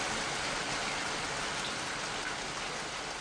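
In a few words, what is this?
rain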